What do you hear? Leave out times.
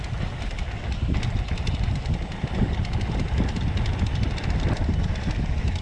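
Mountain bike rolling over a rough dirt trail: a steady low tyre rumble with a dense clatter of small knocks and rattles from the bike, swelling and easing as the ground changes.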